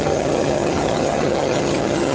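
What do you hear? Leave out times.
Mini bike's small engine running steadily while the bike is ridden over a dirt trail, with wind noise over it.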